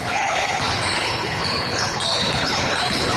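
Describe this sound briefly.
A basketball dribbling and bouncing on a hardwood gym floor, with sneakers squeaking and spectators talking, all echoing in a large gym.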